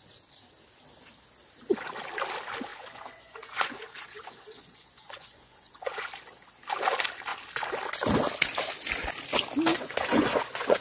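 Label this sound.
water splashing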